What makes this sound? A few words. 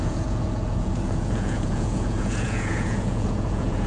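boat engine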